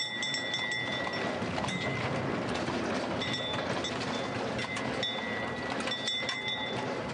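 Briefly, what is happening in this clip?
Horse-drawn fire wagon rolling along a road, its wheels and body giving a steady rattle and clatter.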